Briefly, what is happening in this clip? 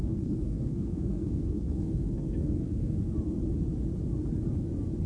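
Steady low rumble inside the passenger cabin of a Boeing 737-800 in flight: the noise of its CFM56 jet engines and the airflow over the fuselage, unchanging.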